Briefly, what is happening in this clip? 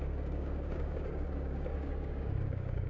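A small vehicle engine running under way along a dirt road.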